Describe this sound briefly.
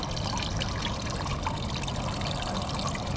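Water trickling and splashing down a cast stone rock-waterfall fountain into its basin, a steady running-water sound.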